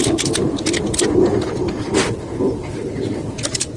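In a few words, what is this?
handling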